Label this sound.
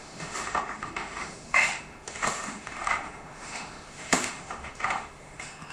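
spoon and bowl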